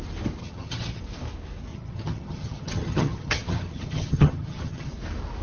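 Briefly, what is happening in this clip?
Handling of a cardboard shipping box and the e-bike inside it: scattered knocks, bumps and rustles.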